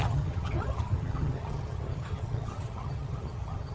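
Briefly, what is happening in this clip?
Horse shifting its weight and legs on grass while being coaxed into a bow.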